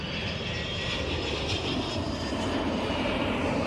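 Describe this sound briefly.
Twin-engine jet airliner climbing out at takeoff thrust.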